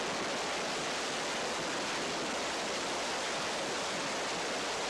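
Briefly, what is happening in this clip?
Loud, steady wind rush buffeting the microphone of a handlebar camera on a road bicycle descending at speed, with no breaks or changes.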